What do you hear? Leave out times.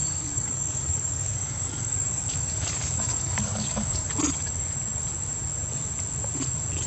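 Steady high-pitched drone of insects, unbroken throughout, over a low even rumble.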